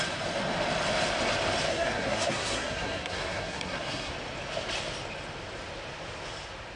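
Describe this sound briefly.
Hungarian M62 diesel locomotive with its two-stroke V12 diesel engine running under power as it approaches, passes close by and fades into the distance.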